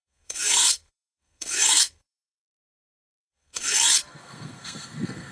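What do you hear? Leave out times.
Skateboard wheels rolling on concrete with a few sharp clacks of the board. Short rasping bursts come as the board slides along a concrete ledge.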